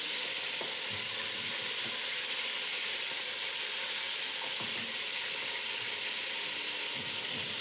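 Pieces of rabbit sizzling steadily as they fry in hot oil in a stainless steel pot, stirred with a wooden spatula that knocks against the pot a few times.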